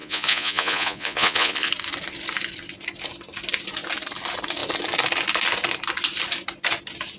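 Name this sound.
paper sachet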